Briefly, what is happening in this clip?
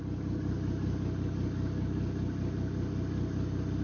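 Dodge Neon SOHC four-cylinder engine idling steadily on an engine test stand, running open through a stubby header. It has just settled to an idle after running rough from too much fuel pressure, with no fuel pressure regulator fitted.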